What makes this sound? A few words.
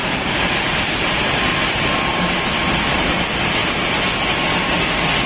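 freight train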